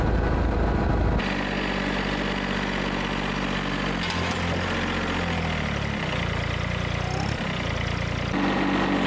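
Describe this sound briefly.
Motor-vehicle engines running across several edited shots.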